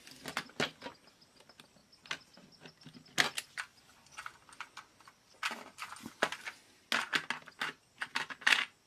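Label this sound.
cassette player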